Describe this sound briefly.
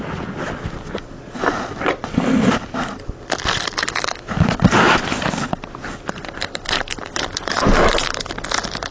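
Foil Pokémon booster pack wrapper being torn open and crumpled by hand.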